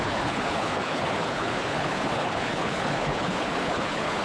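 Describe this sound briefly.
Fast-flowing stream rushing over rocks.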